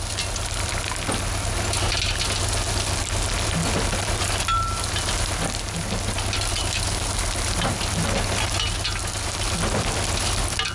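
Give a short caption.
Dirt and stones rattling and sifting through the wire-mesh screen of a homemade grizzly screener, which a shaker motor vibrates, over the steady running of an engine.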